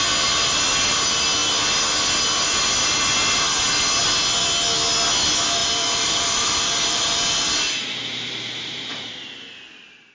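Table saw running and ripping through a plywood panel, with a steady whine from blade and motor. About eight seconds in the cutting stops and the saw is switched off. The whine falls in pitch and fades as the blade spins down.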